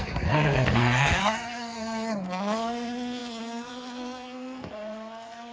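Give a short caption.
WRC Rally1 cars at full throttle on a gravel stage, their turbocharged four-cylinder engines revving up and dropping repeatedly through gearshifts as they approach and pass.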